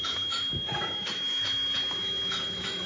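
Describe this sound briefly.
Hands scooping and packing black foundry molding sand into a steel molding box, with irregular scraping and knocks. A steady high-pitched whine runs underneath.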